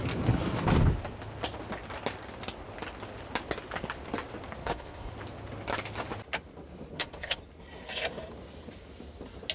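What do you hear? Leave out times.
A dog eating from a metal bowl: rapid clinks and crunches against the bowl.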